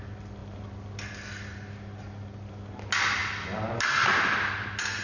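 Fencing sabre blades clashing, four sharp metal-on-metal strikes that ring on and echo in a large hall. The first is lighter, and the strike about three and a half seconds in is the loudest.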